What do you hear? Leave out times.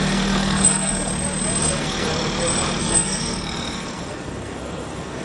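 Fire trucks' engines running with a steady low drone, under a jumble of voices and street noise.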